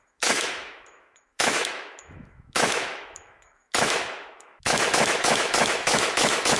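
Grand Power Stribog SP10A3 10mm roller-delayed blowback pistol firing: four single shots about a second apart, each report dying away, then a fast string of about a dozen semi-automatic shots.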